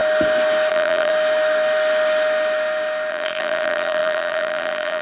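Vacuum cleaner running with a steady whine, its hose nozzle sucking up spackle sanding dust. A short rattle about three seconds in.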